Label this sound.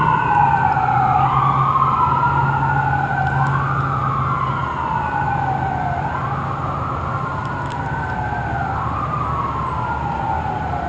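siren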